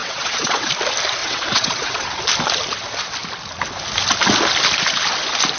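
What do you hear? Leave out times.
Shallow river running over cobbles, with irregular sloshing splashes of wader-clad legs wading through the water.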